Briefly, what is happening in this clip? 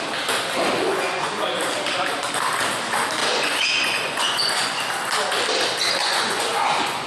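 Table tennis balls clicking off paddles and the table in scattered strokes, with people talking over them.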